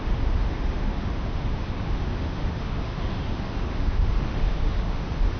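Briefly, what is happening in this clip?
Wind over an open grain field: a steady rushing noise, with gusts rumbling low on the microphone that swell a few times.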